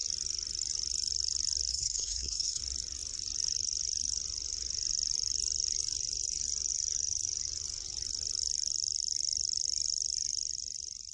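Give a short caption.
Common grasshopper warbler reeling: one long, unbroken, high-pitched insect-like trill.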